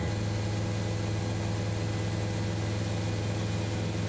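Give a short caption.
Steady drone of a helicopter's engine and rotor heard from on board, with a constant hum.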